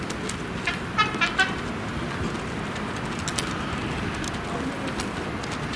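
Steady, distant hum of city traffic heard from high above. About a second in comes a short run of four or five quick high chirps.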